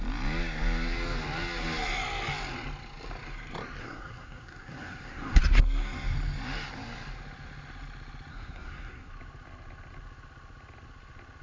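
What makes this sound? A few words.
dirt bike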